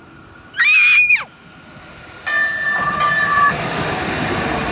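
A short, loud, high-pitched shriek about a second in, then an electric light-rail train pulling in right alongside the platform: a steady rumble of the passing cars, with two steady tones sounding for about a second as it arrives.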